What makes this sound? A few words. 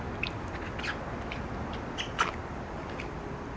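splashing water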